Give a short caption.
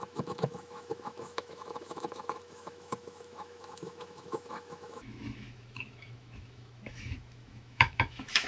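Two wooden spoons stirring a sticky honeyed mix of oats and nuts in a ceramic bowl: soft scattered clicks and scrapes.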